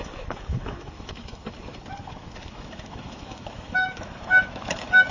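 A small plastic toddler tricycle being pedalled on asphalt: its wheels clatter, and three short squeaks come about half a second apart near the end. A knock sounds at the very start.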